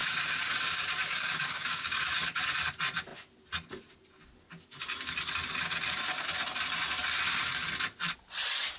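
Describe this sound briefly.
Stone of a Ganzo guided knife sharpener scraping along a steel knife blade to sharpen its edge. First comes a run of quick continuous strokes.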